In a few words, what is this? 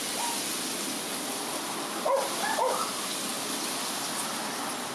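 bird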